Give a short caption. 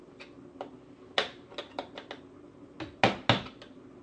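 Hammer striking a punch held on a dishwasher's metal mounting bracket, driving its tab down into place.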